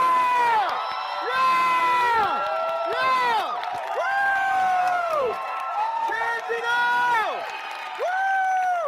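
Arena crowd cheering, with several nearby voices yelling long drawn-out shouts one after another over the general roar.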